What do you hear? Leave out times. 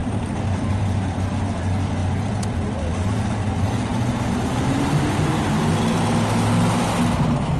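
Monster truck supercharged V8 engines revving and idling, loud, the pitch climbing and dropping again and again.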